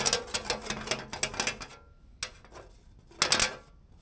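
A slightly bent steel welding rod rolled across a flat sheet-metal panel, rattling with rapid clicks as it rolls. It is a test for straightness, of the kind used on engine pushrods. One long roll is followed by two short ones near the middle and near the end.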